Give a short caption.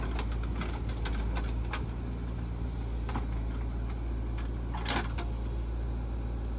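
JCB 3DX backhoe loader's diesel engine running steadily as the backhoe digs and swings mud, with clanks and scrapes of the bucket and arm now and then, the sharpest late on.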